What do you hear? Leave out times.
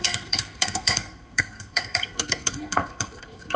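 A metal fork whisking cornstarch and chicken broth into a slurry in a small glass bowl, clinking rapidly and irregularly against the glass.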